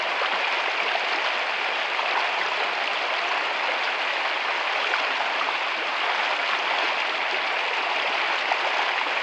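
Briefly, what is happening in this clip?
Shallow rocky stream running over stones, a steady, unbroken rush of water.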